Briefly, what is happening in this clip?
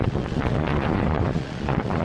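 Storm wind buffeting the microphone in heavy gusts, over the rush of rough sea waves surging against the seafront.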